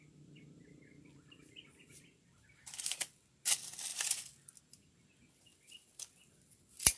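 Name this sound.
leaves rustling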